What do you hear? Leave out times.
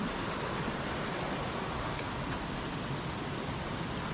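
Rushing stream water: a steady, even rush.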